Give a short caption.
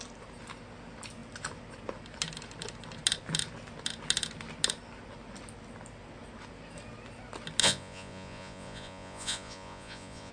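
Eating by hand: fingers working rice and fried chicken on a plate, with chewing and mouth smacks, heard as scattered sharp clicks.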